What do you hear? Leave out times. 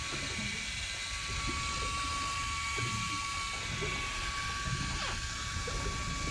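Small electric motor whining at a steady pitch, most likely an electric fishing reel winding line in, over a low rumble of wind and water, with a few short knocks.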